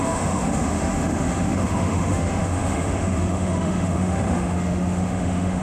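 Kartar 4000 Crop Cruiser combine harvester running while it cuts paddy, a steady machine drone of engine and threshing gear. A steady low hum joins in about three seconds in.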